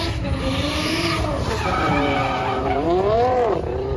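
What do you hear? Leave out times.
Drift car's engine revving up and down in repeated waves as the throttle is worked through a slide, with the rear tyres skidding and hissing as they spin and smoke.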